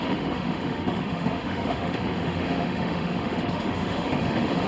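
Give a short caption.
Freight train passing close by.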